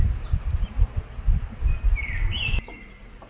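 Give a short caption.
Outdoor ambience of songbirds calling over wind rumbling on the microphone.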